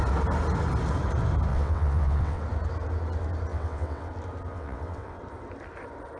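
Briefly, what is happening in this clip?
NJ Transit push-pull train, cab car leading, blowing its horn.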